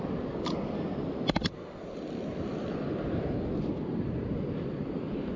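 Steady wind buffeting a body-worn camera's microphone on an open beach, with surf noise underneath. About one and a half seconds in comes a quick cluster of sharp clicks as the spinning rod is handled and set in its sand-spike holder, with one lighter click just before.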